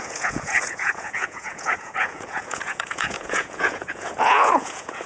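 A dog making a string of short noises during rough play, with one louder bark about four seconds in.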